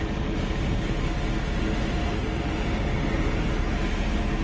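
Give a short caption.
A tugboat's diesel engines running steadily under way: a constant droning hum with a steady rush of wind and water over it.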